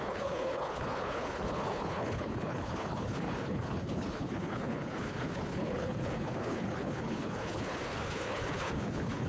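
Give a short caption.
Empty railroad tank cars rolling past steadily: the rumble and clickety-clack of steel wheels on the rails, with a few brief wheel squeals now and then.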